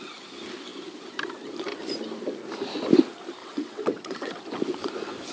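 Small waves lapping and slapping against the hull of a small fishing boat, with irregular knocks and one louder slap about three seconds in.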